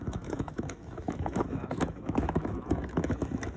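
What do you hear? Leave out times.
A cardboard toy box handled close to the microphone, giving a quick, irregular run of knocks, taps and scrapes, with loose contents shifting inside.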